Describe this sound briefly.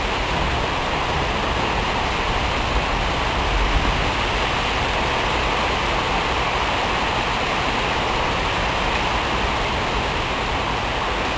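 Rain falling steadily, a continuous hiss.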